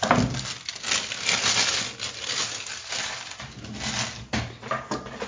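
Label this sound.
plastic bag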